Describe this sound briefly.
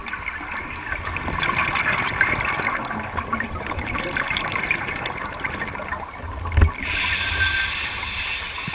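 Scuba diver breathing underwater, heard through a GoPro's underwater housing.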